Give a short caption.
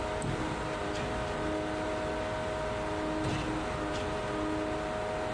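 Concrete boom pump running steadily under load: its engine and hydraulics make a constant whine made of several steady tones.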